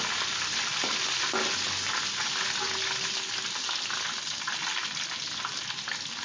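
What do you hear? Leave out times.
Stingray pieces frying in hot oil: a steady sizzle with a few faint clicks.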